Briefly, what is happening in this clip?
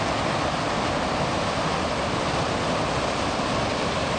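Large waterfall: a torrent of white water pouring through a rocky gorge, giving a loud, steady rushing that does not let up.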